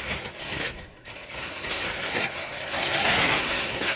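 Plastic sweet packets and their shopping bag rustling and crinkling as they are handled, a dense crackly rustle that swells near the end.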